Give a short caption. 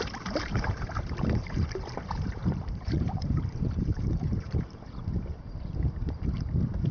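Wind buffeting the microphone in irregular gusts over choppy water lapping around a small fishing craft.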